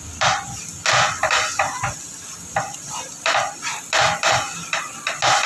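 A spatula stirring and scraping chopped dry fruits mixed with milk and milk powder around a non-stick frying pan, in short irregular strokes about two a second.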